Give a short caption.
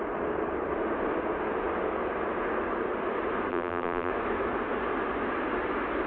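Antonov An-225 Mriya's six D-18T turbofan engines running steadily as the aircraft taxis, a continuous even jet noise that holds its level throughout.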